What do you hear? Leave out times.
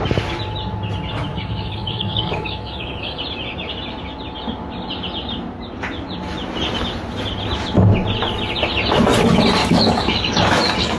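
A brood of newly hatched Aseel chicks peeping continuously in rapid high calls. Several loud knocks and rustles of handling cut in now and then.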